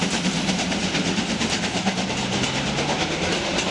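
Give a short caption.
Steam locomotive working a passenger train past at speed: a fast, even rhythm of exhaust beats with hissing steam from the open cylinder drain cocks and the clatter of the coaches' wheels on the rails.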